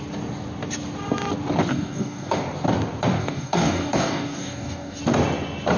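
Plastic door trim panel of a Maruti Ertiga being struck by hand to snap its push-in clips into the door: about ten sharp knocks at an uneven pace, starting about a second in.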